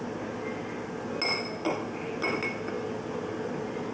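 A clear measuring cup clinking against the rim of a drinking glass as it is set upside down on top of it: four short ringing clinks in two pairs, the first the loudest.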